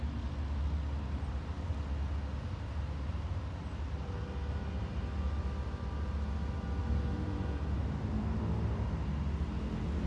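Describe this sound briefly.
Diesel-electric freight locomotives approaching, a low engine rumble growing steadily louder.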